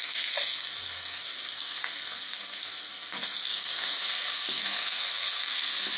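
Finely chopped garlic and ginger sizzling in hot oil in an iron kadai, loudest at first, just after they hit the oil, then settling into a steady sizzle. A slotted spoon stirs them, with a few light taps and scrapes against the pan.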